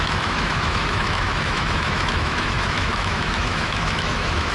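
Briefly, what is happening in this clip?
HO-scale model trains, a KiHa 40 series railcar and a train of tank wagons, running past on sectional track: a steady rattle of metal wheels with many small clicks over the rail joints, easing off slightly as the tank wagons move away.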